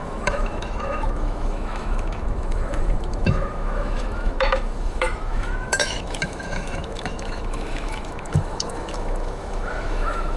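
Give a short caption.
A metal slotted skimmer stirs and scoops in a metal pot of broth, scraping and clinking against the pot.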